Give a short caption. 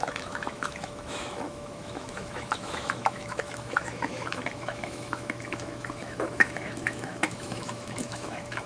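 A boxer bitch licking a newborn puppy in its birth sac.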